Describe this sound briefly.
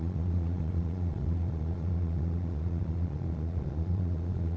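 Jet airliner's engines at takeoff power, heard inside the cabin as a loud, steady low rumble while the plane rolls down the runway, lifts off and climbs out.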